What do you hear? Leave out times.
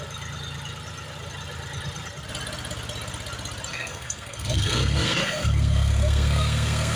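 John Deere loader tractor's diesel engine running as the loader pushes and lifts sand.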